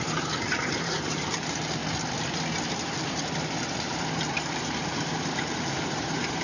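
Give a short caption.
Kubota 105 combine harvester's diesel engine running steadily at close range with a constant low hum, as the machine drives into standing rice with its cutting header lowered.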